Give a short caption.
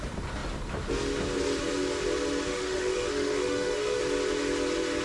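Western Maryland Scenic Railroad 1309's steam whistle blowing a steady multi-note chord.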